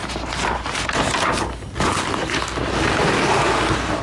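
A page of a spiral-bound paper textbook being turned: crackling paper for about the first two seconds, then a longer swish as the page sweeps over and settles.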